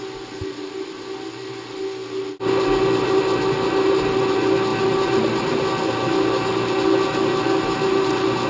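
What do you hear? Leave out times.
Rotary floor buffer's motor running steadily as its abrasive screen pad buffs a hardwood floor, with a steady hum and tones. The sound changes abruptly several times.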